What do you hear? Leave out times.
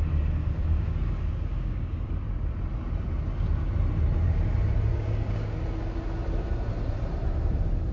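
Car driving along a road: a steady low rumble of engine and tyres.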